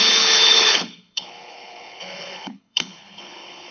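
Cordless drill driver driving a screw into a block of wood: the motor whines at speed for about a second and stops. A fainter steady hum with two sharp clicks follows.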